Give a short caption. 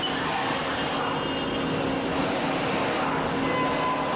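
A 2008 Haas SL-20 CNC lathe running, its spindle turning a part held in the chuck while the turret tooling works it. A steady mechanical hum and whir with a few steady tones, broken by occasional short clicks and knocks.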